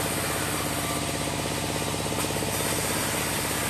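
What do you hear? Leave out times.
Band sawmill running steadily as sengon logs are fed through the blade, sawing them into beams: a loud, even mechanical drone with many steady tones over a constant hiss.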